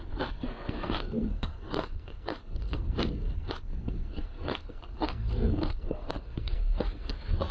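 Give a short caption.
Close-miked crunching and chewing of frozen ice coated in milk powder and matcha.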